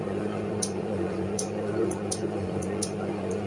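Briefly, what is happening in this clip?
Hoover front-loading washing machine running, its drum turning wet laundry.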